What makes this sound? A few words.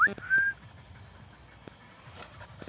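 whistle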